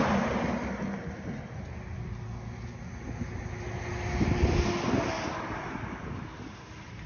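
Wind rumbling on the microphone, with the noise of a motor vehicle swelling and then fading about four to five seconds in.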